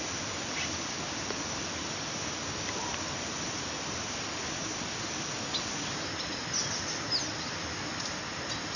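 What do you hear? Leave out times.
Tropical forest ambience: a steady hiss of insects.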